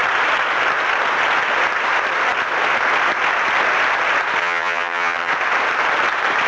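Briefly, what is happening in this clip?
Audience clapping: a long, steady, dense round of applause.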